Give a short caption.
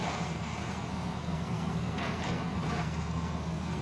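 Tata Hitachi excavator's diesel engine running steadily with a low hum while the boom and its hydraulic rock breaker move. Several short clusters of sharp knocks stand out along the way.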